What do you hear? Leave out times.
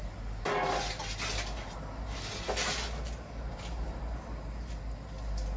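Cookware being handled: three knocks and clinks.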